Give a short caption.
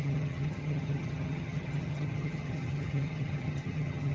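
Claas Axion 850 tractor's diesel engine running steadily under load as it pulls a mounted Kuhn Varimaster reversible plough through the soil. The result is an even, unbroken low drone.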